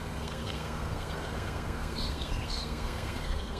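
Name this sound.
bird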